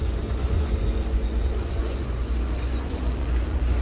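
Boat engine running steadily under way: a continuous low rumble, heard from on board.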